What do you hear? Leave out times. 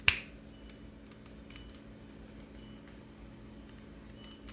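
Plastic 3x3 Rubik's Cube being turned by hand.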